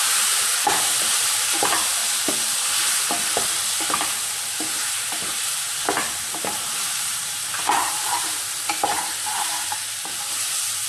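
Eggplant pieces sizzling in hot oil in a non-stick wok while a spatula stirs them. A steady sizzle runs under irregular scrapes and taps of the spatula against the pan, the sharpest about half a second in and a little past the middle.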